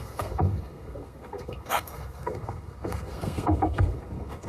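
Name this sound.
rustling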